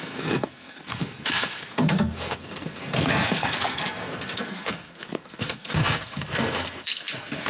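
Irregular knocks and thuds against an aluminium boat hull as a padded boat seat is pulled loose and shifted about.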